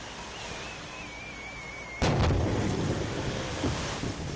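A whistling aerial firework gives a wavering whistle that slowly falls in pitch. About two seconds in, a loud boom from a shell burst cuts it off and rolls on as a rumbling echo for about two seconds.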